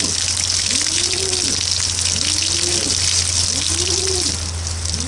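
Garden-hose water spraying and splashing onto a nylon rain jacket's hood and back, a steady hiss that stops about four and a half seconds in. A bird cooing about five times in the background.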